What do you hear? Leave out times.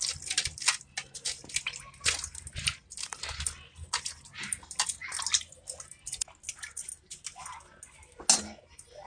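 Water splashing and sloshing in a steel bowl as raw fish heads are washed by hand, with sharp clinks against the metal.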